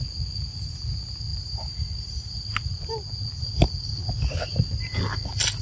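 Insects buzzing in a steady high drone, with a few sharp clicks and a brief faint call about three seconds in.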